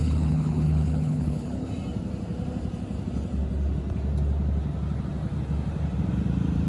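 Rebuilt Dongfeng diesel truck engine running on its stand. Its note eases down a little about two seconds in and picks up again near the end.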